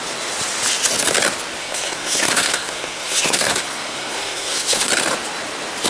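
T-shirt yarn rustling as it is pulled loose and handled: about five faint, soft swishes, a second or so apart.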